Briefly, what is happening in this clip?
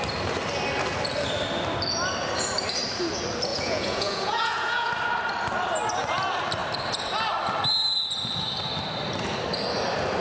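Basketball bouncing on a hardwood gym floor, with indistinct players' voices echoing through the hall.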